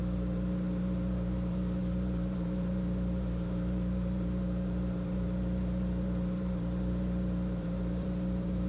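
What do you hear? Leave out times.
Electric chain grinder's motor running at a steady hum as a 3/4-pitch harvester saw chain is sharpened on its grinding wheel.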